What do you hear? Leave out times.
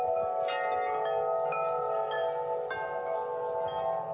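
Large tuned Corinthian Bells tubular wind chime ringing.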